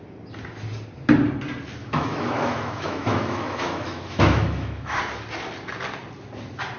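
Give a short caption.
A wide putty knife scraping wall putty across a plastered wall.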